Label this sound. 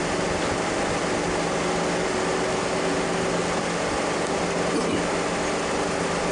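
vehicle engine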